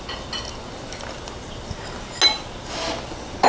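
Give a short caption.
Close-up eating sounds: a person chewing and biting food, with irregular sharp clicks and clinks of chopsticks against a rice bowl and plates.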